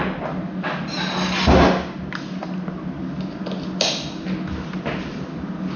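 Scattered clicks and knocks over a steady low hum, with a louder thump about one and a half seconds in and a sharp knock a little over three and a half seconds in.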